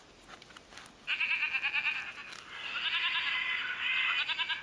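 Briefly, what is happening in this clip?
Recorded goat bleats played from a children's sound book's small speaker.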